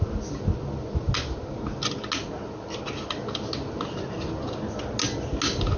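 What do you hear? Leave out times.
Small, sharp, scattered clicks from the single-arm pantograph of a Roco H0 model of an ÖBB 1110 electric locomotive as fingers press it down and let it go. This tests whether its outward-bent catch hooks now hold it down.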